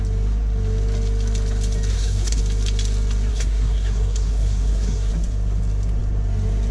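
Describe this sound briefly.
Excavator's diesel engine and hydraulics running steadily, heard from inside the cab.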